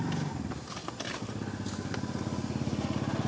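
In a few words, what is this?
vehicle engine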